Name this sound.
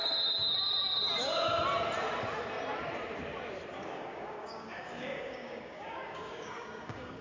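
whistle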